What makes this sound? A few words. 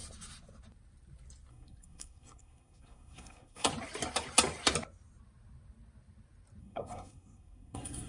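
pouring oil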